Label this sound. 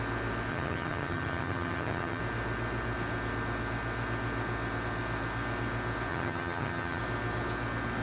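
air conditioner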